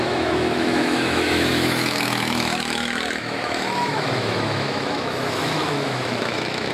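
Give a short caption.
Several racing kart engines running together on the circuit.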